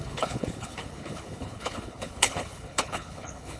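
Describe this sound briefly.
Passenger coaches rolling slowly past on jointed track.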